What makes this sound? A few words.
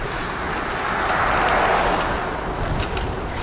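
microphone wind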